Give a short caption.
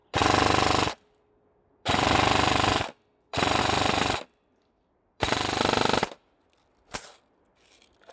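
Airsoft guns firing: scattered single shots.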